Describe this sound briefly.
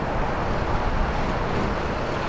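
City street traffic.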